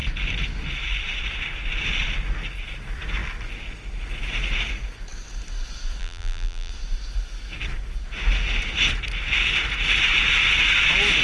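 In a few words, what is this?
skis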